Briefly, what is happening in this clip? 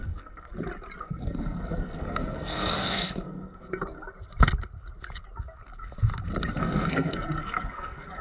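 Underwater scuba diver's breathing through a regulator.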